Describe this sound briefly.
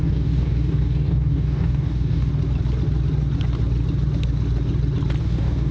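Powerboat engines idling and running slowly at low speed, a steady low rumble with no revving.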